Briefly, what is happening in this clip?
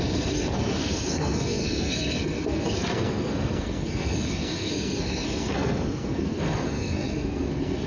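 CSX freight train of autorack cars rolling past: a steady rumble of steel wheels on rail.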